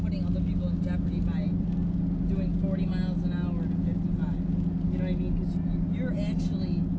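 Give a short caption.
Steady engine and road drone inside a Jeep's cabin at highway speed on a wet road, an even low hum with no change in pitch.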